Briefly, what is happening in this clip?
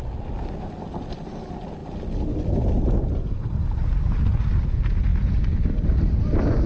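Wind buffeting the microphone.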